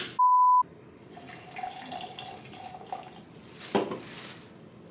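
A can of Sprite cracked open with a sharp hiss, cut off by a half-second beep tone. Then the soda is poured into a cup, a steady splashing fizz for about two seconds.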